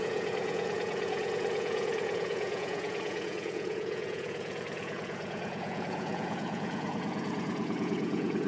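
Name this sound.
aircraft engine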